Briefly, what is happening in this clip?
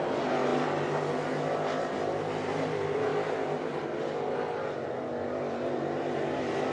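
Dirt late model race cars with crate V8 engines running laps around a dirt oval, heard from the grandstands as a continuous engine drone that swells and eases slightly as the cars circle.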